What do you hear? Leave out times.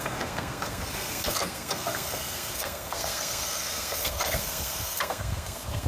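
Cat EP30K-PAC electric counterbalance forklift running and driving, its electric motors whining steadily.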